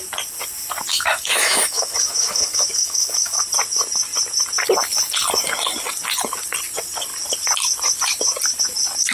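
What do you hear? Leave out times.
Close-up eating sounds from a person eating rice with dal and pork curry by hand: wet chewing and lip smacks, and fingers squishing and mixing rice on a steel plate. These come as many short clicks, with a few longer wet bursts. A steady high-pitched whine runs behind them.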